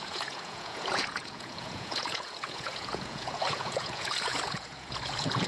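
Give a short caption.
Pooled rainwater over a leaf-blocked roadside drain splashing and sloshing as it is cleared, with irregular scrapes and knocks throughout.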